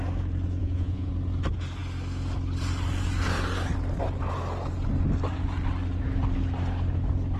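A steady engine drone with a low hum. A single sharp click comes about one and a half seconds in, and there is some hissing rustle.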